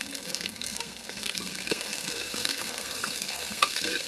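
Dried buffalo meat (sukuti) and onions sizzling as they fry in a metal pot, stirred with a metal ladle that clicks and scrapes against the pot. One sharper clink of the ladle comes near the end.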